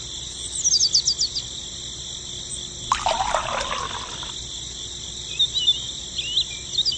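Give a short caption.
Crickets trill steadily, with occasional bird calls. A few short, sharp scrapes or clicks stand out now and then.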